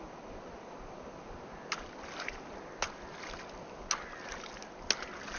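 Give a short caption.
Shallow river water sloshing and splashing as a man wades through weeds and works with his hands in the water.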